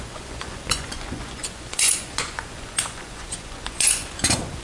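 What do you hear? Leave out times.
Irregular sharp clicks and clinks of hard sugar candy being worked with metal tools.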